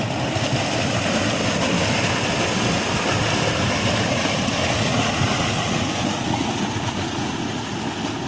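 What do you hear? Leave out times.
Large volume of seawater gushing from a vertical axial flow pump's discharge pipe and churning in a concrete basin.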